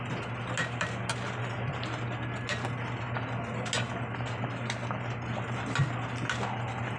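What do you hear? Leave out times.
Metal ladle clinking against the rim and sides of a stainless steel pot at irregular intervals while stirring, over a steady low hum.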